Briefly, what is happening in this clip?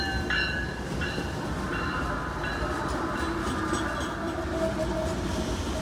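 BNSF freight train led by GE diesel locomotives, including an ES44DC, approaching and passing at speed. A bell rings in steady strokes as it nears.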